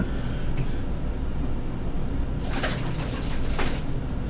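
Dinner-table sounds over a steady low hum: a couple of light cutlery clicks near the start, then short rustling, shaking sounds a little over halfway through as a bottle of zesty Italian dressing is picked up.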